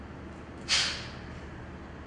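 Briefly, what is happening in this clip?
Kapalbhati breathing.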